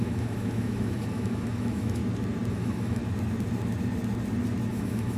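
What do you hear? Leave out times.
A steady low mechanical hum from an unseen machine. A few short clicks and rustles come through it as a metal tin of finishing wax and a cloth are handled.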